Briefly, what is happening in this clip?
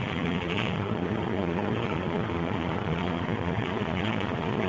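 Ikarus city bus's diesel engine and drivetrain, heard from inside the passenger cabin as the bus drives along.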